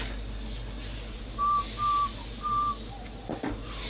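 Person whistling three short, level notes of a tune, then a lower one, followed by two sharp knocks near the end.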